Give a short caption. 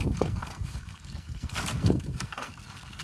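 Wet mud and water sloshing and squelching in irregular splashes as a small step-through motorbike is dragged by its rear rack through a muddy puddle.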